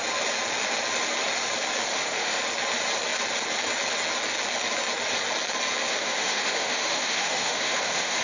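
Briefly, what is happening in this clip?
Lincoln Pro MIG 140 wire-feed welder running flux-core wire with no shielding gas, a steady, noisy, spatter-heavy arc laying a bead.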